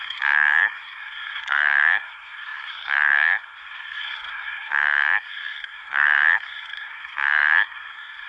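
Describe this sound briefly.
A plains spadefoot calling over and over.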